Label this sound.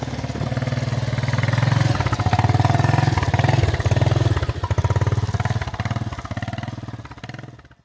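motor scooter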